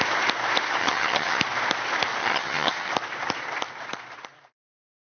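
Lecture-hall audience applauding steadily, with individual sharp claps standing out, the applause fading out near the end.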